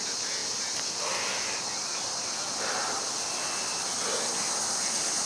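A man breathing hard in slow, heavy breaths, about one every second and a half, as he recovers between deadlift reps, over a steady high hiss.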